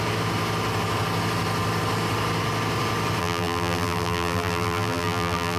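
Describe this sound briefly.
Two diesel tractors, a Mahindra 575 and a Farmtrac, running hard at high throttle as they pull against each other in a tug of war. The loud engine note holds steady.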